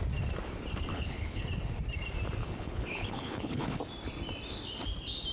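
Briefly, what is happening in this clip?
Woodland birdsong: several birds singing short, high chirps and trills, over a steady low rumble.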